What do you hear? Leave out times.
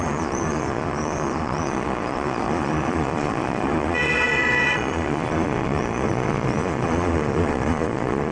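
Steady road traffic noise of cars and buses going round a traffic circle.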